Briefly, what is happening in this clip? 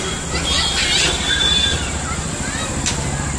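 Distant city traffic: a steady low rumble, with a few brief higher-pitched tones such as horns or calls sounding over it.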